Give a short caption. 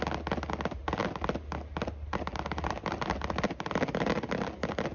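Aerial fireworks in a nonstop barrage: shell bursts and crackling stars following one another so fast that the bangs run together, with no pause, as in a fireworks finale.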